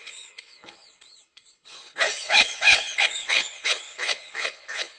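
High-pitched laughter in a long run of short bursts, about three a second, starting about one and a half seconds in and slowly fading.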